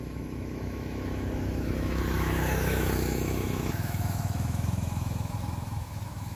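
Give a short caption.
A motor vehicle passing on the road.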